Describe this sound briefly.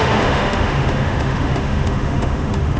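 Steady low rumble of a motor vehicle driving slowly.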